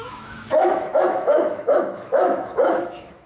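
A dog in a kennel barking: a short sliding whine, then six quick barks in a steady run about two and a half a second, dying away near the end.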